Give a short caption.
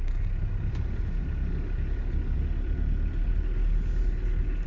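JCB 3CX backhoe loader's diesel engine running cold as the machine moves off slowly.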